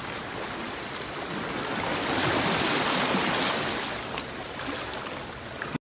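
Small sea waves washing and splashing over shoreline rocks, swelling louder about two and a half seconds in; the sound cuts off abruptly near the end.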